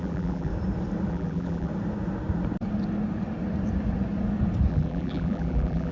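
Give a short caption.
A train on the line, running with a steady low hum and rumble.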